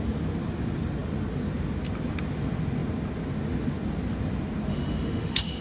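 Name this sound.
motor fan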